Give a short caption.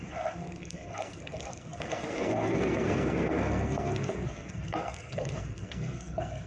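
Mixed dry fruits frying in hot ghee in a kadhai while a spoon stirs them, scraping and clicking against the pan.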